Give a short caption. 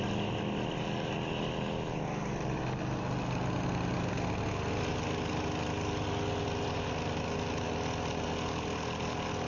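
Lawn mower engine running loudly and steadily, its pitch shifting a couple of times as the load or throttle changes.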